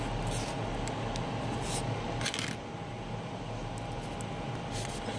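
Light clicks and scrapes of metal tweezers and fingers handling a wire on a circuit board, heard over a steady background hum.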